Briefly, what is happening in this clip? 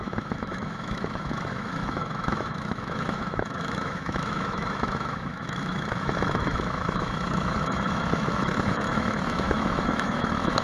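Briggs & Stratton LO206 single-cylinder four-stroke kart engine running steadily under racing load, heard from on board.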